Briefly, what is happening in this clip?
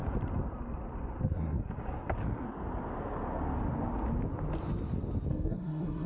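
Wind buffeting the microphone while riding an electric bike, with rumbling tyre and road noise.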